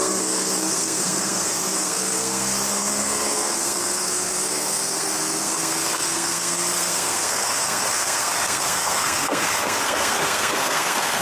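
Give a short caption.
Insects calling in a steady high-pitched drone.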